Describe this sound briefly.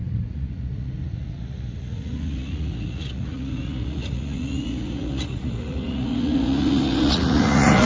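A car accelerating hard up through the gears, the engine pitch climbing in steps with a few sharp cracks along the way.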